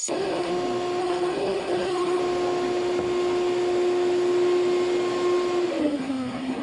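Vacuum cleaner running with a steady hum and rushing air, then switched off about five and a half seconds in, its pitch falling as the motor winds down.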